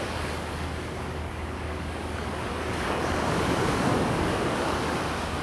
Tamsui District, New Taipei City - Sound of the waves
On the beach, Sound of the waves
Zoom H2n MS+XY
New Taipei City, Taiwan, 5 January 2017